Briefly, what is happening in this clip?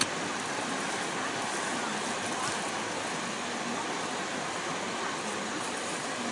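Steady rushing of a small stream flowing over rocks, with a few scattered sharp clicks of hoes striking the ground.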